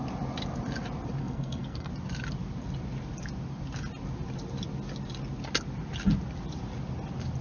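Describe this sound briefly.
Chewing and biting into a thin, crisp sesame seed cookie: faint crunches and small crackles.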